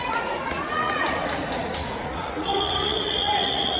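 Echoing pool hall with scattered voices and a series of sharp slaps or claps, about two a second, in the first half. Near the end a long, steady, high whistle tone begins and holds.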